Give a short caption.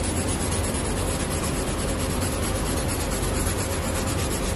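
Coloured pencil scratching on paper in quick back-and-forth shading strokes, filling in an area with steady, continuous rubbing.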